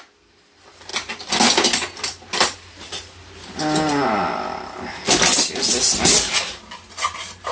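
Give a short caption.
Kitchen handling noise: utensils and a plate clattering and scraping while a knife and pizza cutter are got out, with a few sharp knocks.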